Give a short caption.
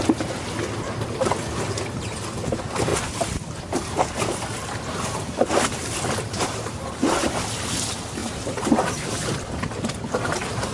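Aboard a moving ferry: steady low engine hum with irregular splashes of choppy water against the hull.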